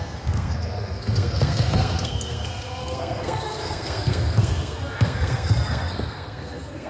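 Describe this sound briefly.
Indoor basketball game on a hardwood court: a basketball bouncing on the floor.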